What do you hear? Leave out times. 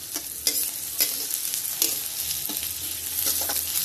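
Onions sizzling in hot oil in a kawali (wok-style frying pan), with a spatula stirring and knocking against the pan many times.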